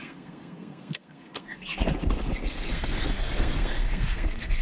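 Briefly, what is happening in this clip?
A baitcasting reel's spool whirs down in a falling whine as a topwater frog is cast.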